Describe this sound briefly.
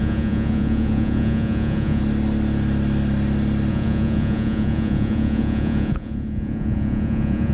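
ATV engine running hard at a steady speed, its pitch held level throughout.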